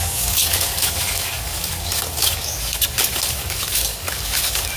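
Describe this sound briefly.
Green coconut palm leaflets rustling and crackling as they are handled and woven by hand, with many small, irregular sharp clicks, over a steady low rumble.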